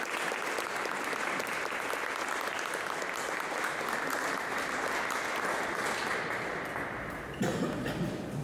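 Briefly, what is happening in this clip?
Audience applauding.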